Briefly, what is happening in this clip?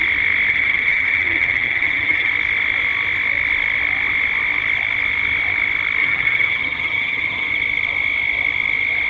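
Cicada chorus: a steady, unbroken high-pitched drone, with a few faint short calls from other animals beneath it.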